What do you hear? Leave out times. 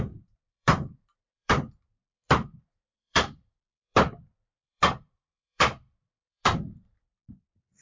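Wooden mallet striking the back of a froe over and over, driving it down to split a green-wood leg blank.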